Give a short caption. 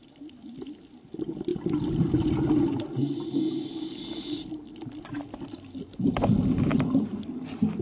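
A scuba diver breathing through a regulator underwater.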